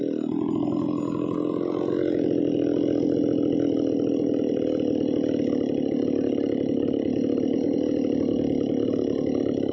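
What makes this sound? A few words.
chainsaw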